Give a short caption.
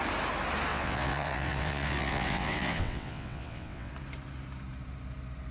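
Off-road 4x4 engines, a Toyota Land Cruiser and a Suzuki Vitara, revving in repeated bursts, rising and falling, while driving through mud and water.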